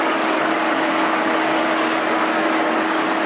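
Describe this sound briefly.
Steady machine noise.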